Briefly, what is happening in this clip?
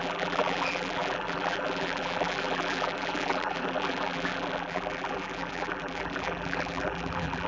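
Passenger train coaches running along the track, heard from inside a coach: a steady rumble and rattle of wheels on rail.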